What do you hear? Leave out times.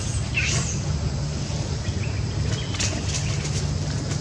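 Outdoor ambience: a steady low rumble.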